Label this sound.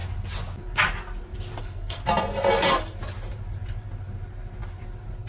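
knocking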